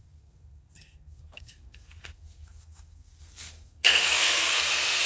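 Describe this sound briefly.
A few light clicks and knocks from handling the tool and board.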